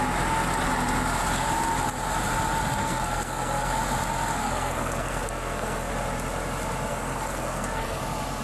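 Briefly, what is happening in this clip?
Farmtrac 6080 4x4 tractor's diesel engine running steadily under load while pulling a mouldboard plough through stubble, with a constant whine and a few sudden changes in level.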